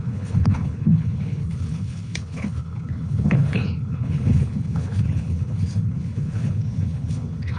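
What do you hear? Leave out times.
Eggs being handled on a homemade wooden egg candler: a few small knocks and taps, with some rubbing, over a low steady room hum.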